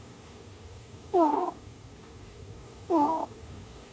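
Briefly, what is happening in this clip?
A sleeping ferret snoring.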